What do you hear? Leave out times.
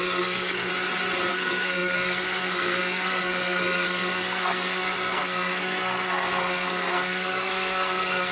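Countertop blender motor running steadily, mixing a thick cake batter of Coca-Cola, butter and sugar while flour is spooned in. Faint light clicks come and go over it.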